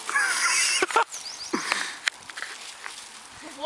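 Excited high-pitched shrieks and laughter from a small group, with a few sharp clicks in between and talk picking up again near the end.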